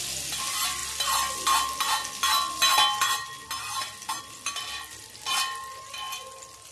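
Hot tempering oil with mustard seeds, cumin and curry leaves sizzling as it meets the coconut chutney, then a spoon stirring it in, clinking repeatedly against the ceramic bowl with a brief ringing tone, the clinks thinning out near the end.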